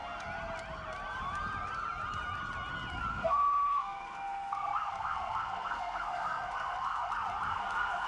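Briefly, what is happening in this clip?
Several emergency-vehicle sirens sounding together, their wails rising and falling across one another.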